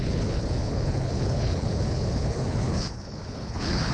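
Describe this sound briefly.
Loud rushing wind buffeting the camera's microphone during fast wingsuit flight.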